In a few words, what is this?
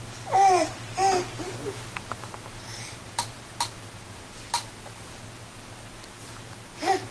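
baby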